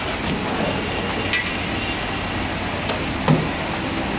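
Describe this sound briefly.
A few light clicks and knocks from hands handling a balancing machine's fittings and controls, over a steady workshop background hum.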